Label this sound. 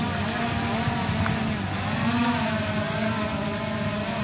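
drone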